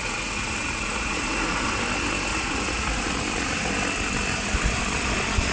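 Small unmanned helicopter's engine and rotors running steadily as it hovers carrying a slung bucket, a constant high-pitched whine over a dense hiss.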